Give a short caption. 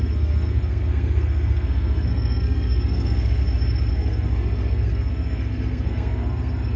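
Loram rail grinding train running on the rails: a steady low engine drone under a hiss of higher noise.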